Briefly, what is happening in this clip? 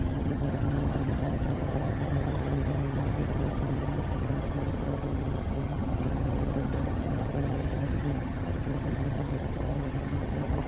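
Aprilia Tuareg 660's parallel-twin engine running as the bike is ridden, its pitch slowly rising and falling with the throttle over a steady rush of noise.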